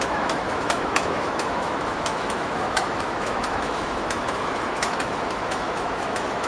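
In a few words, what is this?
juggling balls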